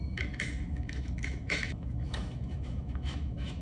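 Small clicks and scrapes of a screwdriver working terminal screws on a plastic wall switch and lamp holder while copper wires are handled. The loudest click comes just before two seconds in.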